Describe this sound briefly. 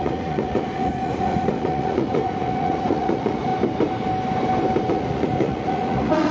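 JR 205 series electric commuter train passing close by, its wheels clicking quickly and unevenly over the rails.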